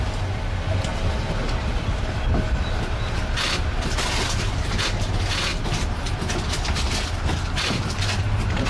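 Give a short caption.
Steady low rumble of wind on the microphone, with indistinct voices in the background and a few sharp clicks.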